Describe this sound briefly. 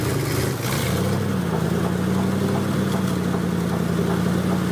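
Original V8 engine of an antique WWII high-pressure torpedo/dive compressor unit running, heard at its twin exhaust mufflers.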